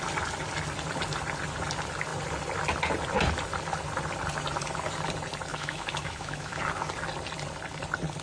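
A pot of food boiling on the stove, a steady bubbling hiss with scattered small pops and a short cluster of louder clicks about three seconds in.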